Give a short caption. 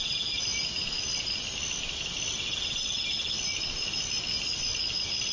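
A night chorus of insects, high-pitched chirps and buzzes repeating in several overlapping rhythms, swelling and dropping in loudness several times.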